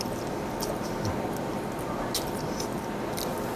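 Close-up chewing of soft braised mackerel, with scattered wet mouth clicks and smacks over a steady faint hum.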